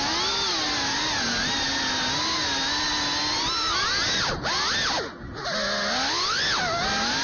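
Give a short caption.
GEPRC cinewhoop FPV drone's motors and ducted propellers whining, the pitch rising and falling constantly with the throttle.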